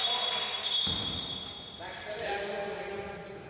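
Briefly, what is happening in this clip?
Basketball bouncing on a hardwood court in a large gym hall, with players' voices calling out in the background.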